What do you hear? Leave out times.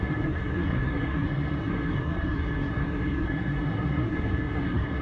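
Airbus A320's IAE V2500 turbofan engines at climb power after takeoff, heard inside the cabin beside the wing: a steady rush of engine and air noise with a constant low hum and a higher whine, unchanging.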